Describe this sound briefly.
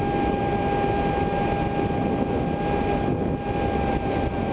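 Multiplex FunJet model jet's electric motor and pusher propeller whining steadily in flight, with wind rushing over the microphone.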